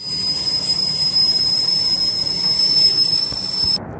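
Stainless stovetop kettle whistling at the boil: one steady high whistle over a hiss of steam, starting a moment in.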